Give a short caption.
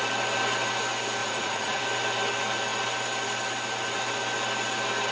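Chinese combination mill-lathe running at a steady speed, its spindle turning the adapter back plate while a brazed carbide bit takes a light finishing cut across the face. A steady machine whine and hum with a hiss over it.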